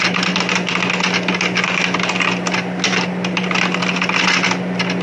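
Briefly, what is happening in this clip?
Typing on a Leaven backlit mechanical keyboard.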